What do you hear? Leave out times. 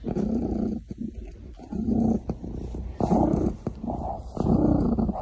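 Domestic cat purring close to the microphone, a low rumble that swells and fades in a steady rhythm with each breath: a contented, happy cat.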